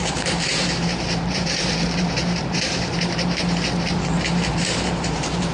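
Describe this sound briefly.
Rail station platform ambience: a steady low hum with scattered light clicks and taps.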